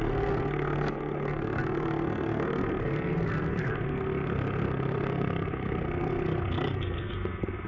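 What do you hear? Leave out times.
Suzuki GSX-R150's single-cylinder engine running through an aftermarket CLDX Monster exhaust while being ridden, heard from the rider's seat.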